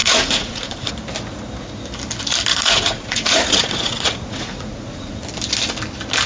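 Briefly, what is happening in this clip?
Plastic wrappers of Panini NBA Hoops basketball card packs being torn open and crinkled by hand, one pack after another.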